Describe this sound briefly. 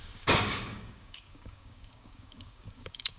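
Tree climber's rope gear and metal hardware clinking and knocking as he shifts position on the trunk.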